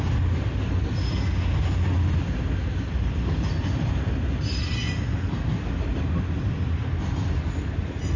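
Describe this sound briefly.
Double-stack intermodal freight train's container well cars rolling past with a steady low rumble of wheels on rail.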